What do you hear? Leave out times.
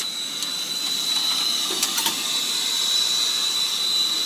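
Clicks and knocks of the metal rollers, latches and guides of an IMAX 70mm projector being handled as it is threaded, over a steady machine hiss with a high whine.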